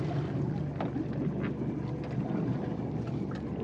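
Wind and water around a small fishing boat at sea, under a low steady hum, with a few light clicks.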